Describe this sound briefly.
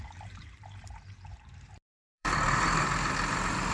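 Iveco concrete mixer truck's six-cylinder diesel engine running.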